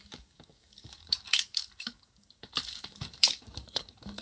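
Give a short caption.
Clear plastic bags crinkling and rustling, with clicks and clinks of metal pocket lighters, as a bin full of bagged vintage lighters is rummaged through.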